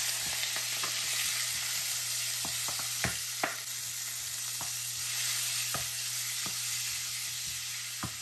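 Sliced pork sizzling in hot oil and garlic in a wok, the sizzle starting suddenly as the meat is tipped in, then stirred with a wooden spatula. Scattered knocks of the spatula against the pan, the two sharpest about three and three and a half seconds in.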